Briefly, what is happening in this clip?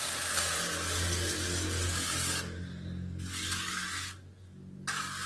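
Hand float scraping and rubbing over wet cement plaster on a concrete stair, in several long strokes with short pauses between.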